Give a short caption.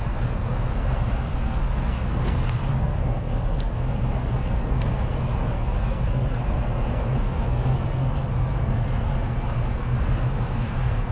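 Kanazawa Seaside Line rubber-tyred automated train running along its concrete guideway, heard from inside the car as a steady low running noise.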